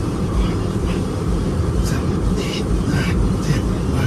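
A steady low rumble in a semi-truck cab, with a man's short, sharp hissing breaths several times in a row as he works through exercise reps.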